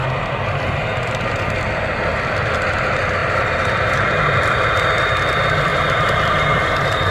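Model Atlas Santa Fe U28CG diesel locomotives running past, their Soundtraxx Tsunami2 sound decoders playing diesel engine sound through the onboard speakers. The sound grows a little louder about halfway, and a thin high whine comes in.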